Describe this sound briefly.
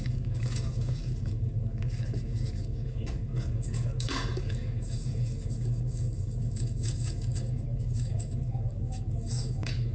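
Chef's knife cutting raw chicken on a thin plastic cutting mat: scattered taps and scrapes of the blade, with occasional sharper knocks. Later, spices are shaken into a glass bowl. A steady low hum runs underneath.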